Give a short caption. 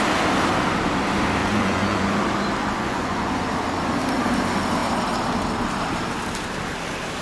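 Motorcycle engine and street traffic noise, swelling and fading several times.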